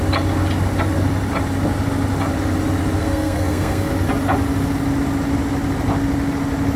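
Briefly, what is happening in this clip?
Komatsu PC210 hydraulic excavator's diesel engine running steadily with a held hum while its bucket pushes a steel sheet pile into the mud. Sharp knocks come through it.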